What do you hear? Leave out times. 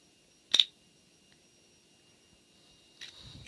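A heavy brass padlock being handled.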